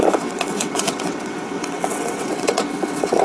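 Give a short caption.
Screwdriver working the screws out of an old steel box lock on a wooden toolbox lid: scattered small, sharp metal clicks and taps over a faint steady hum.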